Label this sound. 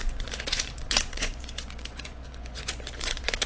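card pack wrapper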